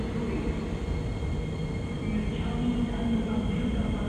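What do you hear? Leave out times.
SMRT C151B metro train moving off past the platform.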